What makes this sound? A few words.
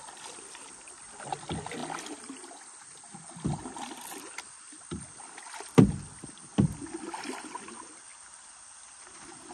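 kayak paddle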